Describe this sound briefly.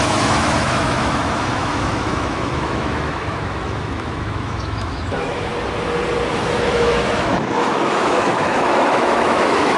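Car traffic: several car engines running and moving past together as a steady din, their pitches rising and falling as different cars come and go.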